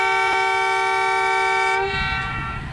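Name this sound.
train horn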